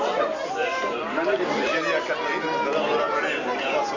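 Several people talking over one another: indistinct, overlapping chatter of a gathered group.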